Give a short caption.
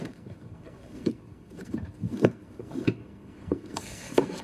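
Paper index cards being riffled by hand in a wooden card-catalogue drawer: irregular soft ticks and paper rustles.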